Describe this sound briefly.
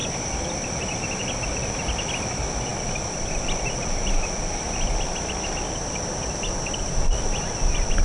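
Outdoor ambience: a steady high-pitched insect drone.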